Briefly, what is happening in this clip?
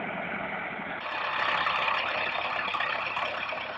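Tractor engines running hard under heavy load.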